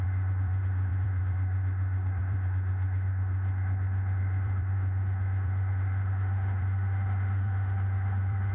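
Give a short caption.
Hughes 269B light helicopter heard from inside its cockpit: the steady drone of its Lycoming piston engine and rotor at low hover.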